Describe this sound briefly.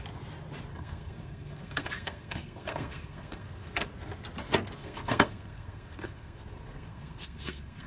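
Tissue rubbing and wiping on the printer's plastic surfaces to clear loose toner, with scattered sharp clicks and knocks from plastic parts being handled.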